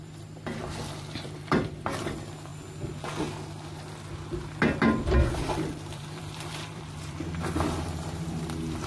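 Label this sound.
stirring pot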